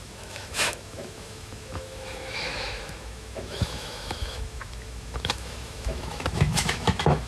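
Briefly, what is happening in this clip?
Handling noise of cosmetics packaging and a cardboard box.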